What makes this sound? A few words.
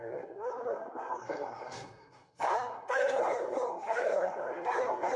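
dog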